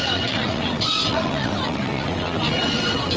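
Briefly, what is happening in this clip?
Road traffic from cars passing on a busy street, over a steady low hum, with indistinct voices of people close by and a few short knocks.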